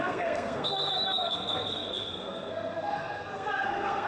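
Referee's whistle blown in one long, steady high blast of about three seconds, stopping the bout, over voices shouting in the arena.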